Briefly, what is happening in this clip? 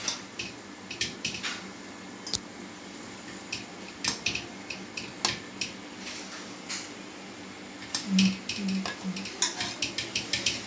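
Metal serving spoon clinking and scraping against a pot and a ceramic plate as rice is dished out: a run of short, irregular clicks.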